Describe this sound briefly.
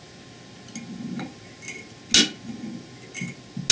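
A steel hand tool tapping and clicking against an aluminium transmission casting while small valve parts are fitted into a bore. There are four sharp metallic clicks, with lighter ticks and scrapes between them.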